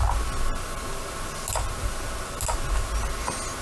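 A few faint computer mouse clicks, spaced about a second apart, over a quiet room hum.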